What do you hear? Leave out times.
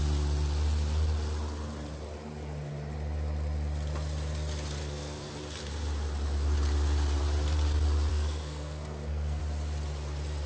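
Shark PowerDetect Pet upright vacuum cleaner running on carpet.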